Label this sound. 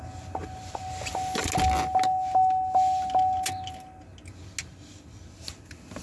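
car chime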